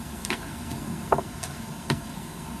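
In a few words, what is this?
fly tying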